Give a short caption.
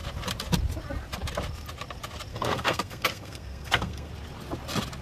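Bamboo cage panels clattering and knocking as they are stood up and shifted on a bamboo pole, about seven separate knocks, with birds calling in the background.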